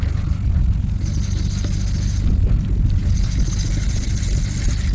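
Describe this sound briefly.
A spinning fishing reel being cranked.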